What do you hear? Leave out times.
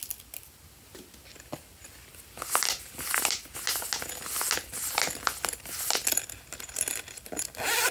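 Plastic zip bags of glitter stars crinkling and rustling as they are opened and handled, with sharp little clicks of the sprinkles.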